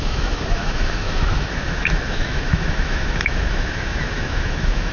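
Calm seawater lapping faintly at the waterline, a low steady wash with a few small ticks.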